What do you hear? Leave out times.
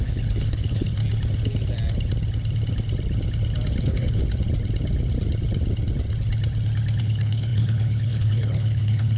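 Farmall Cub's four-cylinder flathead engine running steadily at an even idle, freshly rebuilt with new piston rings and a new head gasket.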